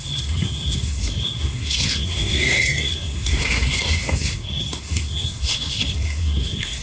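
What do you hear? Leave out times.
Crackling and rustling of dry forest litter as termite mushrooms are picked by hand.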